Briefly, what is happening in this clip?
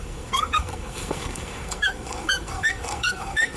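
Hand brace boring an auger bit into a log.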